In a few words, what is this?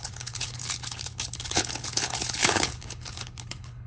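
card pack wrapper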